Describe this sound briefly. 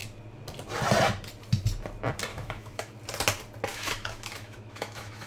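A trading-card box and its pack being opened by hand and the cards handled: cardboard and wrapper crackling and rustling in a quick run of small clicks.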